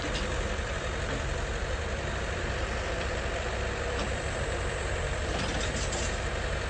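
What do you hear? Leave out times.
Tracked excavator with a log grapple, its diesel engine running steadily as it handles logs, with scattered knocks as the logs are lifted and set down.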